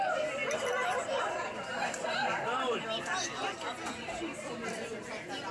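Background chatter of many diners' voices in a restaurant dining room, overlapping and steady.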